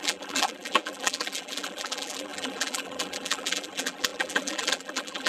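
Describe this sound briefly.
Rain and hail pelting the car's roof and windshield in a dense, rapid, unbroken clatter, heard from inside the vehicle in a supercell's core.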